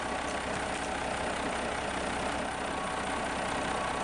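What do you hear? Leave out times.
John Deere 6030 tractor's six-cylinder diesel engine running steadily at low speed under load while it moves a dead forklift. A thin wavering whine rides over the engine for the first two-thirds.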